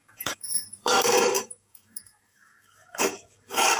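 Metal utensils clinking and scraping against an aluminium pot of thick ragi dough, in a few short ringing bursts, as the spatula is worked and a metal lid is brought onto the pot.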